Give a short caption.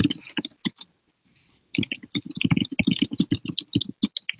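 Typing on a computer keyboard.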